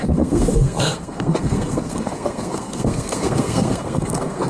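Wind buffeting the microphone: an uneven low rumble with irregular thumps and no steady engine note.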